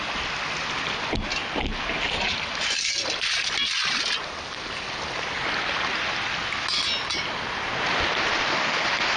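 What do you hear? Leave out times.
Water sloshing and splashing as a metal detector and sand scoop are worked in shallow water, with several louder bursts of splashing and a few sharp clinks and rattles from the scoop's contents.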